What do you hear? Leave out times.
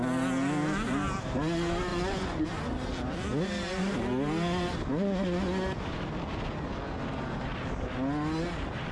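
Motocross dirt bike engine revving hard and easing off over and over as the throttle opens and closes through the track's jumps and ruts, heard loud and close from the bike itself.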